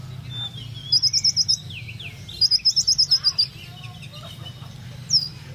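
Van Hasselt's sunbird (kolibri ninja) singing: two quick runs of sharp high notes, the second longer, then a single falling note near the end, with fainter chirps and a low steady hum behind.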